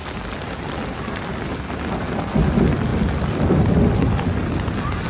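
Heavy rain pouring steadily onto wet pavement, with a low rumble of thunder rolling in about halfway through and fading over a couple of seconds.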